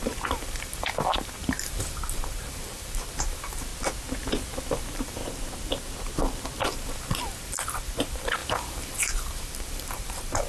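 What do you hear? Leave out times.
A person chewing mouthfuls of dark chocolate layer cake, heard as many small, irregular wet mouth clicks.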